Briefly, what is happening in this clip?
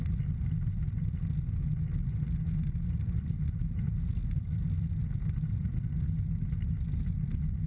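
Piper PA-28-161 Warrior III's Lycoming O-320 flat-four engine running steadily at low power while taxiing, a low, even engine sound heard from inside the cabin.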